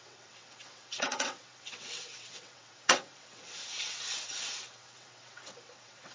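Kitchen clean-up at a wooden counter: a short clatter of utensils about a second in, then one sharp knock as a knife is set down just after three seconds, followed by a cloth wiping across the counter for about a second. A low steady hum runs underneath.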